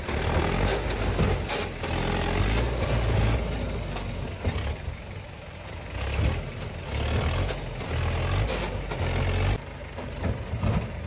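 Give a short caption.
Diesel tractor engine running under load, its revs rising and falling several times as the loader works soil.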